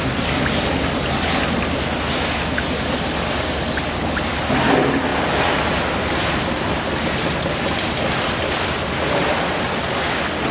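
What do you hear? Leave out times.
Shaking table (table concentrator) running: wash water streaming across the reciprocating deck over the steady hum of the drive head.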